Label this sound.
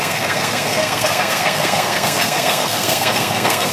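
bulldozer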